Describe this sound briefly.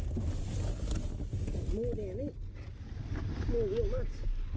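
Rummaging through rubbish inside a dumpster: plastic and paper rustling.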